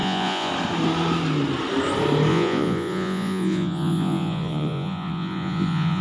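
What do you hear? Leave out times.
Suzuki Jimny off-roader's engine running hard at high, fairly steady revs while climbing a steep dirt slope.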